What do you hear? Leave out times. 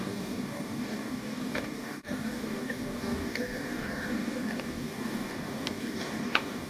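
A hand laminating roller worked over resin-wet fibreglass mat on a pipe, giving faint scattered clicks and scrapes over a steady low workshop hum.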